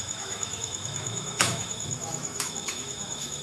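Crickets chirring steadily in the background, a continuous high pulsing trill. About one and a half seconds in there is one sharp click, followed by a few fainter clicks.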